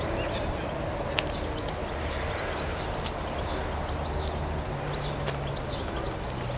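Footsteps on a paved path, a few irregular knocks, over a steady low rumble.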